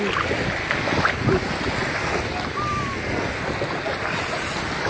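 Steady wind noise on the phone's microphone, with small sea waves lapping around people standing in the water.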